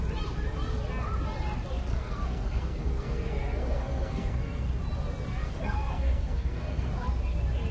120617 Central Park ambience, kids, voices, running, yelling NYC
Urban park ambience, kids, traffic, Central Park, NYC (2012). Sony M10.
city, kids